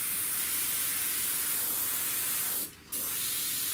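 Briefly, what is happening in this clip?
Gravity-feed airbrush spraying paint: a steady hiss of air that stops and starts in short bursts as the trigger is pressed and released.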